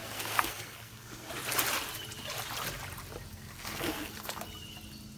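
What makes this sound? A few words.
wading footsteps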